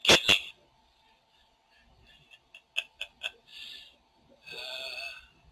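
A run of sharp clicks and clunks at the start, then a few lighter ticks and two short bursts of noise, over a faint steady hum: a cassette recorder's keys and mechanism being worked.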